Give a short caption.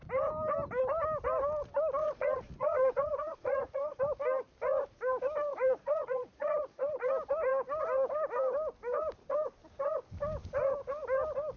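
Beagles giving tongue while running a rabbit's scent line: a rapid, overlapping chop of short, high yelping bays.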